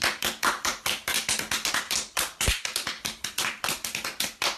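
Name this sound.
clapping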